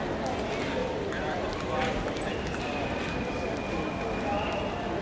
Main Station, Utrecht, Niederlande - steps and cases
recorded on a bench, microphone next to the floor - after the sound next to this one...